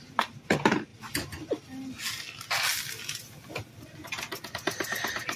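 Gold paydirt poured and shaken from a plastic gold pan into a stainless-steel mesh strainer: scattered clicks and taps of gravel and the pan against the metal mesh, with a longer gritty pour about two seconds in.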